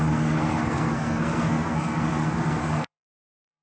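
A steady low mechanical hum, like a motor running, that cuts off suddenly about three seconds in.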